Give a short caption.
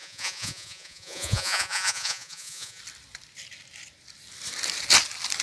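Dry leaves rustling and crackling irregularly as they are pressed and handled, with a few sharp snaps.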